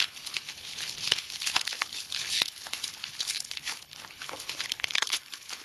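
Plastic bubble wrap crinkling and crackling as hands pull it off a glass jar, with many irregular sharp crackles and rustles.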